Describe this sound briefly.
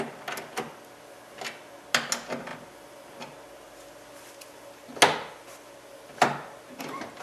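A socket ratchet clicks in quick runs as it tightens the 10 mm bolts holding an interior door handle inside a car door.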